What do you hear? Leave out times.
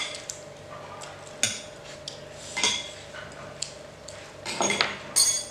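Metal spoons and a fork clinking against glass and ceramic bowls and plates while eating: about seven separate sharp clinks. A faint steady hum sits underneath.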